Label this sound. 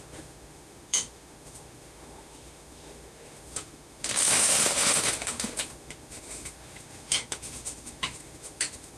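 plastic packet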